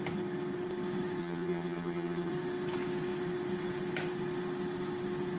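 Steady hum of an air fryer running while it preheats. A few faint taps from hands working in a plastic bowl, the clearest about four seconds in.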